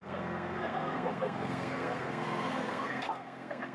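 A steady low engine-like hum under indistinct voices of people talking in the background, starting after a moment of silence; a click a little over three seconds in.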